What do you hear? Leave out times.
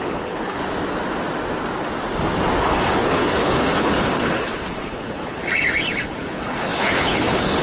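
Ocean surf washing in around a wader's legs, with wind buffeting the microphone.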